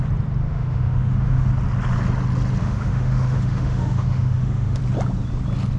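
A steady low engine-like hum, with a haze of wind and surf noise over it.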